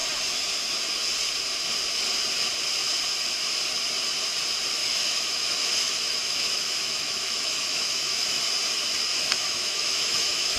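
Waterfall crashing down close by: a steady, unbroken rush of falling water and spray. A few loud thumps come near the end.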